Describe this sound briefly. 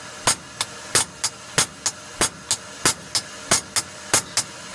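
Hand hammer striking a red-hot steel hammerhead on an anvil as it is forged into shape.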